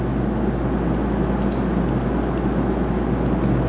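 Steady background noise: a constant low hum under an even hiss, with a few faint light ticks.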